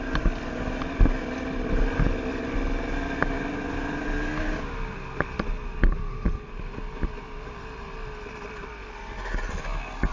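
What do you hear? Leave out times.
Dirt bike engine under way on a rough trail, its note rising and falling with the throttle, with frequent knocks and rattles from the bike jolting over rocks.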